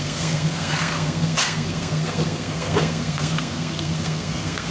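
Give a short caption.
Plastic lids being set and snapped onto plastic takeaway tubs, giving scattered light clicks and plastic knocks over a steady low hum.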